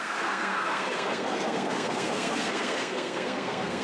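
A double-stack intermodal freight train passes close by. Its trailing locomotive gives way to container well cars, and the steel wheels clatter steadily on the rails.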